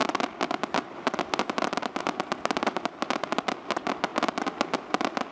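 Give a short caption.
Aerial fireworks display at full intensity: a dense, unbroken barrage of rapid bangs and crackling from many small shells bursting at once, with no pause.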